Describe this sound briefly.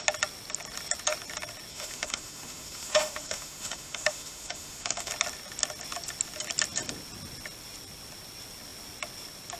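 House sparrows pecking and husking seed on a feeder.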